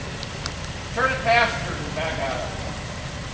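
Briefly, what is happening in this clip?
Jeep Wrangler engine idling low and steady while the vehicle sits stopped on a rock ledge, under short bursts of men's voices.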